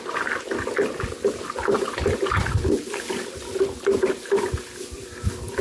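A stick stirring slaked lime into water in a plastic bucket, with irregular sloshes and knocks against the sides as the whitewash is mixed. The strokes ease off about five seconds in.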